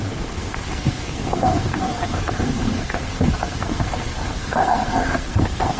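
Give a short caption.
Irregular, muffled taps and clicks underwater, as an American signal crayfish's claws and legs move over the plastic mesh of a trap.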